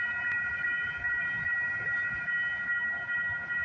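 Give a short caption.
Railroad crossing warning bells ringing steadily: a fainter bell first.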